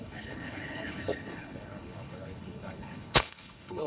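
A single sharp rifle shot fired through the scope about three and a half seconds in, the loudest sound. Before it, a rooster crows in the background during the first second and a half, over a steady low rumble.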